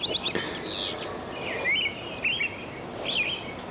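Birds chirping: a quick run of about five short falling notes at the start, then single chirps roughly once a second, over faint background hiss.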